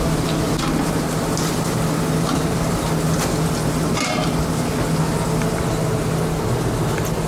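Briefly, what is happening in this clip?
Steady low hum of kitchen equipment, broken by scattered clicks and a few louder clatters as a falafel wrap is assembled: squeeze bottles handled and falafel balls set down on the bread.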